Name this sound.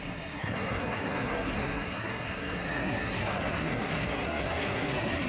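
surf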